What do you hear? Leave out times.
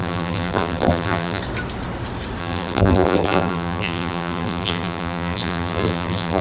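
Hot oil crackling and spitting in a wok as samosas deep-fry, a scatter of small pops over a steady low hiss, with a few knocks of handling.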